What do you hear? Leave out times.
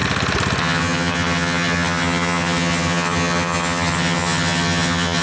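Kohler engine of a Howard Gem rotavator running steadily at an even speed.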